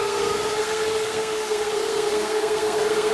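FPV drone's electric motors and propellers whining steadily in flight: one strong buzzing tone with higher overtones, its pitch shifting slightly as the throttle changes.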